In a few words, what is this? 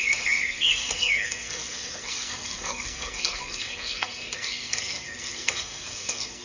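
stirring pan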